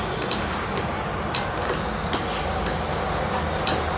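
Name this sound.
computer keyboard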